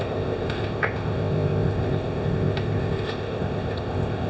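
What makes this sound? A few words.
machine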